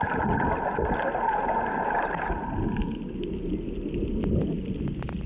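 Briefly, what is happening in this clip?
Underwater sound picked up by a camera below the surface: a muffled low rumble with scattered knocks and clicks.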